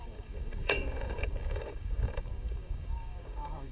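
Indistinct voices of people talking, over a low, uneven rumble of wind on the microphone, with one sharp click about a second in.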